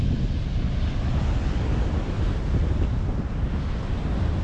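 Wind buffeting the camera microphone: a steady rushing noise with an irregular low rumble.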